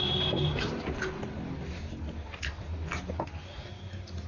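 Hand-eating sounds: fingers mixing rice and curry on a plate with soft wet squishing and a few sharp clicks, the loudest about half a second in, along with some chewing.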